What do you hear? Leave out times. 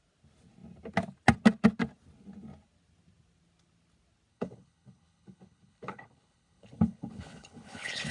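Bursts of clicking and tapping as small toys are handled and set down on a hard surface, with a few single knocks.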